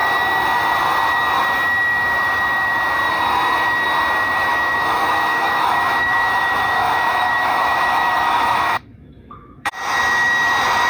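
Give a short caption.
Handheld hair dryer running steadily while drying a cat's thick wet fur: airflow hiss with a steady high whine.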